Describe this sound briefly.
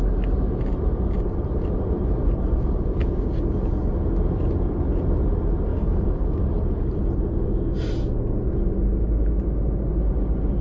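Steady engine and road rumble of a car driving along, heard from inside the cabin.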